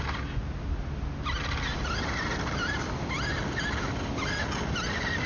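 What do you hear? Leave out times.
Small electric drive motor and plastic gears of a Playmobil 5528 RC police car whining as it drives on asphalt, the pitch wavering up and down with the throttle.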